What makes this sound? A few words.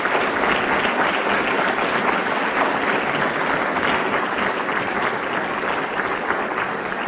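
applause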